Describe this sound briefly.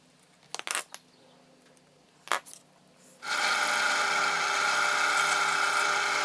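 Two short knocks.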